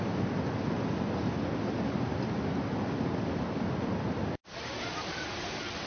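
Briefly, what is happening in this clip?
Heavy rain pouring down in a steady rush of noise.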